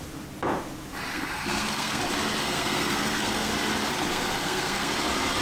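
Bagotte BG800MAX robot vacuum cleaner starting a cleaning run: a single sharp click under half a second in, then its suction motor and brushes spin up and run steadily on the highest suction setting.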